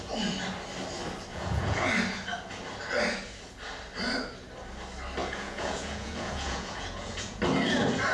film screening of "the harder they come"
the city, the country & me: may 21, 2011